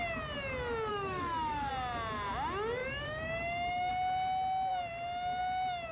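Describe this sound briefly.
Fire truck siren wailing.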